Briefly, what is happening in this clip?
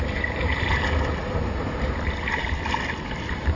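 Kayak paddle strokes.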